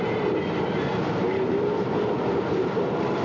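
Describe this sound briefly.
Steady road and engine noise inside the cabin of a car driving at highway speed, with a wavering hum under it.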